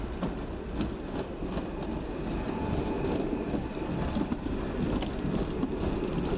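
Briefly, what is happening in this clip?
Class 139 Parry People Mover railcar running past on arrival, getting louder as it draws level. Its wheels click several times over the rail joints, and there is a faint high whine.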